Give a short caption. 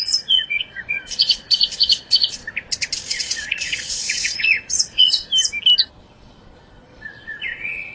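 Songbirds singing: quick chirps and warbled notes with a fast trill.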